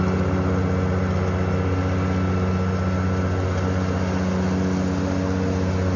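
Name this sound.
mower engine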